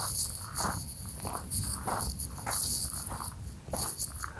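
Footsteps crunching on dry gravelly ground, a few steps a second, over a steady high chirring of insects.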